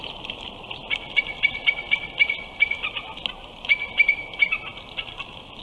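Bald eagle calling: a run of rapid, high piping notes lasting about two seconds, then after a short pause a shorter run of a few more.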